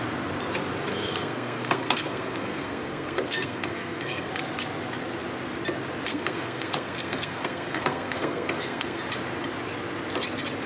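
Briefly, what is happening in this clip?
Steel spatulas chopping and scraping rolled-ice-cream mix on a cart's frozen steel plate.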